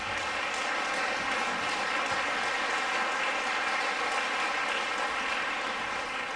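Audience applauding, a dense steady clapping that begins to die away near the end.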